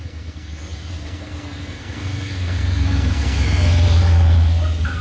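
A motor vehicle's engine passing by, its rumble growing louder over the first few seconds, loudest a little past the middle, then fading.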